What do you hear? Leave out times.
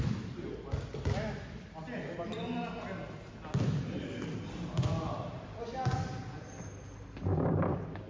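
A basketball bouncing on an indoor court, its repeated thuds echoing in a large sports hall.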